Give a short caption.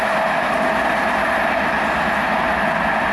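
Passenger coaches in Intercités livery rushing past at speed, their wheels on the rails making a steady high whine over the rumble.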